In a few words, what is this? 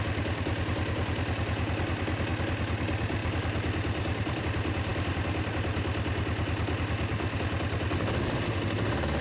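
motorcycle engine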